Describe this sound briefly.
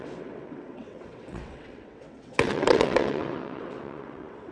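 Aerial fireworks exploding.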